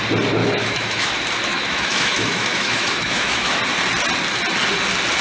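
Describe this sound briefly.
Crinkling and rustling of a thin plastic bag as small plastic toilet-cistern fittings are unwrapped from it, with a few small clicks of the parts.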